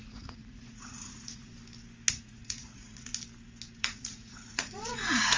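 Sphynx cat purring steadily while being stroked, with a few small clicks.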